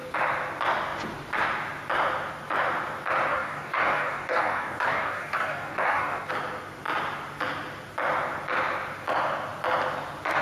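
Ping pong ball being bounced on a table tennis paddle in a steady rhythm, with sharp ticks nearly two a second as it is struck alternately with either face. Each hit echoes in a large hall.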